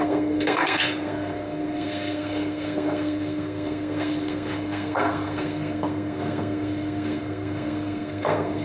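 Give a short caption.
Wooden spoon stirring and pressing stiff maize porridge (kawunga) in a stainless steel pot, with scattered sharp knocks of wood against the pot's metal over a steady hum.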